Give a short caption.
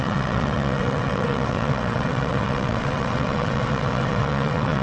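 Boom truck's engine running steadily at low revs, with a constant hum and an even whine over it, and a few faint clicks.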